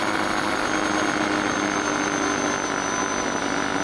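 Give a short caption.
Old Dyson vacuum cleaner's brushed motor running with a steady high whine.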